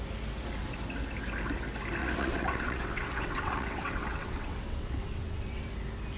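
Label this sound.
handling rustle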